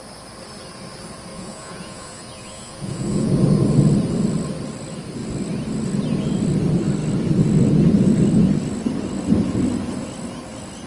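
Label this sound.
thunder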